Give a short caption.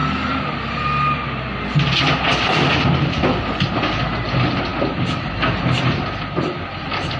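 TCM wheel loader's diesel engine running while its bucket tips a load of dirt and rubble into a steel dump-truck bed.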